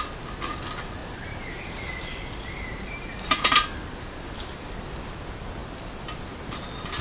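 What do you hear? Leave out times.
Dry twigs snapping and clinking against a small folding metal pocket wood stove as they are fed into the fire.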